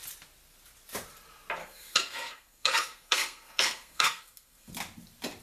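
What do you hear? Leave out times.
Knife and dishes clinking and clacking in a kitchen.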